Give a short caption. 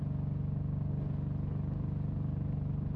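Kawasaki Brute Force 750 ATV's V-twin engine running steadily under load as it tows a small boat on a rope through shallow water.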